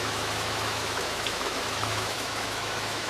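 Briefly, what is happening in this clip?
Heavy tropical rain pouring onto the sea, a steady hiss with scattered ticks of single drops and a low hum underneath.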